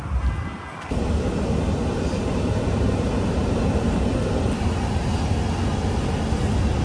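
Wind buffeting the microphone at first. About a second in, it gives way abruptly to the steady road and engine noise heard inside a pickup truck's cab at highway speed.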